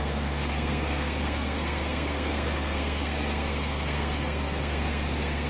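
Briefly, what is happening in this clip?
Large band sawmill running steadily, its motor and blade giving a constant low hum.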